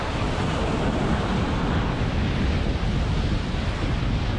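Big ocean waves breaking in the surf, a steady rush of noise, with wind buffeting the microphone.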